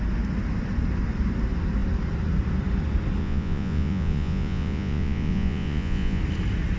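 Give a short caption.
ET22 electric freight locomotive hauling a train of open coal wagons past at low speed: a steady low rumble of the locomotive and of wagon wheels rolling on the rails.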